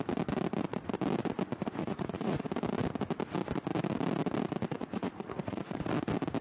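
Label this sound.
fireworks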